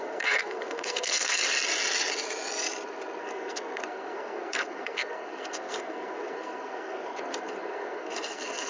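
Snow shovel scraping along an asphalt path: a sharp knock just under half a second in, a loud scrape lasting about two seconds, then a few short clicks and a fainter scrape near the end.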